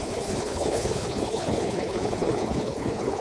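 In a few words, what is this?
wind noise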